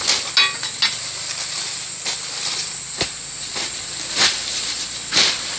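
Scattered sharp cracks and rustles of plant material, a few loud near the start and softer ones later, over a steady high insect drone.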